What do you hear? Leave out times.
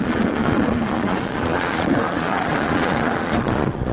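Toboggan sled running fast down a metal slide track: a continuous rattling rumble of the sled on the chute, with wind noise on the microphone.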